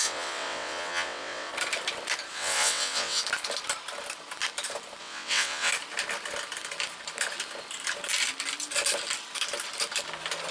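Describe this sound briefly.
Hands swapping the cooling fans on an ASIC miner: irregular clicks, taps and light metallic rattles of screws, plastic fan housings and wire connectors being handled on a table, with a few sharper knocks.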